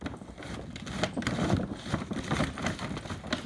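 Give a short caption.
A hard plastic kiddie pool knocking, flexing and crinkling as two Rottweilers push, bite and drag it, in an irregular string of thumps and clatter, with a chain collar jangling.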